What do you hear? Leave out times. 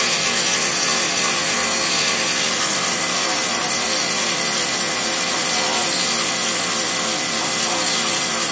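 Handheld pneumatic tool running steadily against the steel of a truck steering knuckle.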